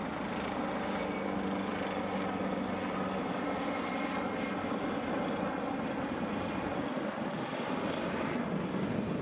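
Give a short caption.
AgustaWestland AW139 twin-turbine helicopter flying overhead, its rotor and engines running steadily.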